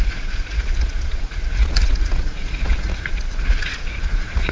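Wind buffeting the microphone of a mountain bike's riding camera as a low rumble, mixed with tyres running over a dirt trail and a few sharp knocks from the bike over bumps.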